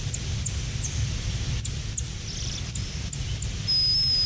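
Golden lion tamarin chirping: a quick run of short, very high chirps, each falling in pitch, then one long, steady high whistle about four seconds in, over a low background rumble.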